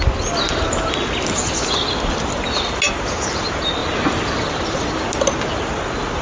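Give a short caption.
Forks and spoons clinking and scraping on china plates and a metal serving pan, scattered light clinks with a few louder ones.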